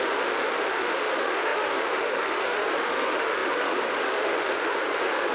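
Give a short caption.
Wide river flowing, a steady, even rush of water over its rippling surface.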